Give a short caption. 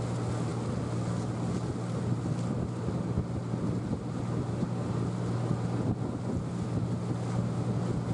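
Boat motor running steadily with a constant low hum, mixed with wind noise on the microphone.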